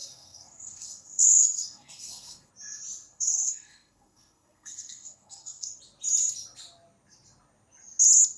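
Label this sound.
hanging parrot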